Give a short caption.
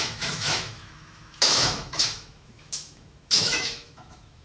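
Hand tools on the skid-plate bolts under a lifted Honda Civic.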